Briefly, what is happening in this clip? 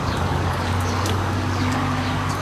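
Birds chirping in quick, short, high notes, over a steady low hum.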